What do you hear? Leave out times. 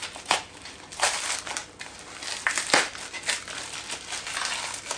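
Tape-wrapped cardboard parcel and its plastic wrapping being pulled open and handled by hand: irregular crinkling and crackling.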